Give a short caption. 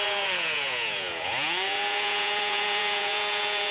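Two-stroke chainsaw running at high revs as it carves into a log.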